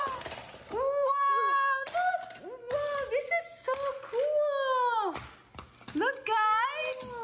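Excited high-pitched voices: drawn-out wordless squeals and exclamations that slide up and down in pitch, with a short lull about three-quarters of the way through.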